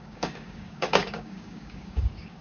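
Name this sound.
hand tools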